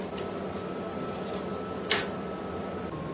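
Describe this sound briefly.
Metal utensils knocking and clanking against pots and pans during cooking. The knocks come in scattered clusters, some leaving a brief metallic ring, over a steady background hum.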